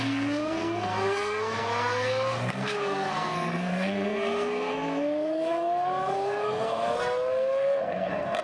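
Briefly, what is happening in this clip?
Lamborghini Aventador V12 engines accelerating hard, several cars in turn, the exhaust note climbing in pitch through the revs and dropping back at each upshift.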